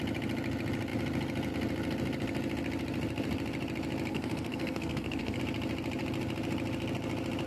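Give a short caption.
Fishing boat's engine running steadily as the boat moves along on calm water: an even hum with a constant rushing noise over it.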